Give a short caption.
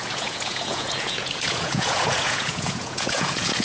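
Shallow lake water splashing and trickling as a springer spaniel puppy wades at the shore.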